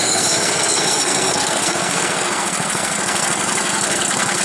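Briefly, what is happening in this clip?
A 10 hp cast-iron Briggs & Stratton single-cylinder engine running steadily, rattling around on the table it is set on.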